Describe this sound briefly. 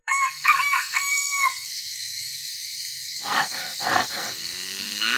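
Cows mooing.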